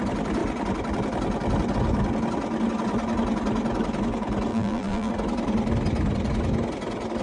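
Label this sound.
tractor engine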